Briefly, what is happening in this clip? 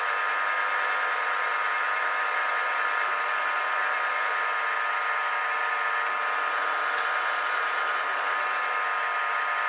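Warco Major GH geared-head mill-drill running, its spindle and gear train giving a steady, even whine.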